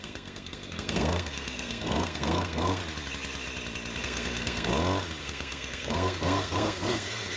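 Echo GT260 brush cutter's two-stroke engine running at idle and blipped up with the throttle again and again: one rev about a second in, a quick run of three or four around two to three seconds, another single rev about five seconds in and a second quick run around six to seven seconds. It runs solidly and revs up cleanly, the sign of an engine in good running order.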